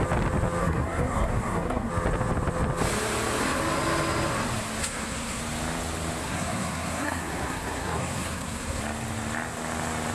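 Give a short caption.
A 200 hp outboard motor drives a motorboat at speed with a steady drone.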